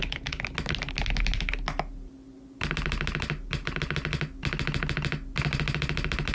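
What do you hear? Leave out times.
Continuous typing on a QSENN DT35 87 mechanical keyboard with factory-lubed HMX Violet linear switches, a PC plate, full foam and PBT keycaps: a rapid stream of key clicks and bottom-outs.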